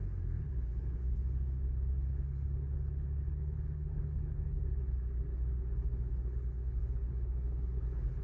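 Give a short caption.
Car driving, heard from inside the cabin: a steady low rumble of engine and tyres on the road.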